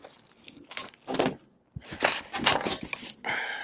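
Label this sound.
gunshot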